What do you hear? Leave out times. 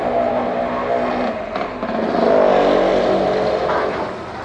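Street traffic: motor vehicle engines running.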